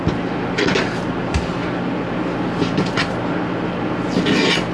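Yanagiba slicing knife knocking against a plastic cutting board as a tuna loin is cut into sashimi slices: one sharp knock about a second in, a few fainter taps, and a short cluster near the end, over a steady low hum.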